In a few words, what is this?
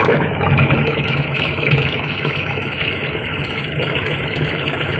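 water filling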